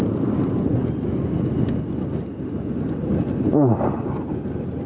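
Wind buffeting the microphone over the running motorcycle and its tyres on the wet road as it rides along. A short pitched sound about four seconds in stands out above the noise.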